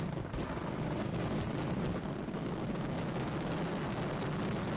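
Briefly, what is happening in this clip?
Aerial firework shells bursting in a rapid, continuous barrage, the bangs running together into one loud, steady rumble.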